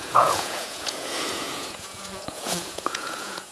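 Soft rustling and a few sharp clicks close to the microphone, with insects buzzing faintly.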